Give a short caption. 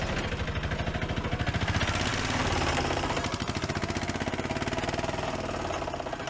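Tractor engine running steadily.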